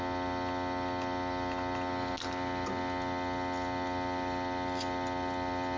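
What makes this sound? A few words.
mains hum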